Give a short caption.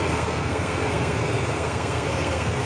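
Diesel-electric locomotive of the State Railway of Thailand running light along the track, its engine giving a steady low drone.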